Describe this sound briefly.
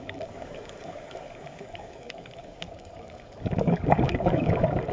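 Muffled underwater sound of water moving around a GoPro camera held beneath the surface.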